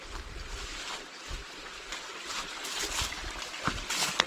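Wind buffeting the microphone outdoors, with scattered rustling and footsteps on a dirt trail, the loudest near the end.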